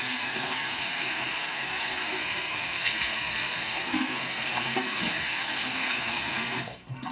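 Bathroom sink tap running steadily while water is scooped and splashed onto the face with the hands, rinsing off face wash. The running water cuts off suddenly near the end as the tap is shut.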